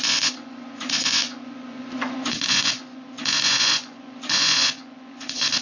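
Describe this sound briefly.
MIG welder stitch-welding a car's inner fender rail.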